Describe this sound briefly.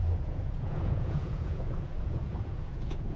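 Strong wind buffeting the microphone on a boat under way, over the boat's motor.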